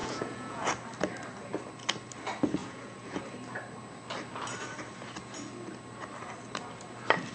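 Carving gouge paring small cuts from a hand-held wood carving: irregular short scrapes and clicks as the edge slices and chips come away.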